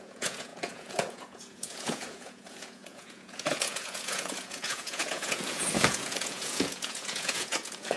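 Packaging being handled and unwrapped: crinkling and rustling with scattered light clicks and knocks, growing into a denser, continuous crinkle from about three and a half seconds in until near the end.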